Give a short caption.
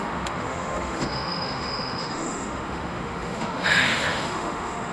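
Steady street traffic noise.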